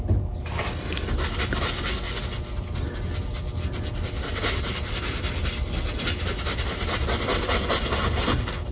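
Flat bristle brush scrubbing and dabbing white paint onto a stretched canvas: a faint, continuous rustle of many small quick strokes.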